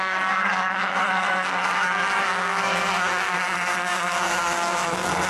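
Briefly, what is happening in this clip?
Radio-controlled scale model B-17 bomber flying past overhead, its four engines and propellers giving a steady, loud drone.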